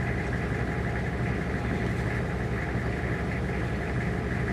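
A tow truck's engine idling steadily, a low even hum with no change in speed.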